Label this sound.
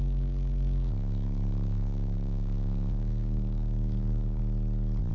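subwoofer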